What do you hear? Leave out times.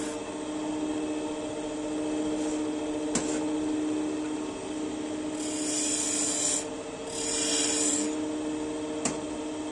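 Wood lathe motor running with a steady hum while a turning tool cuts the spinning wood in short scraping bursts, several of them.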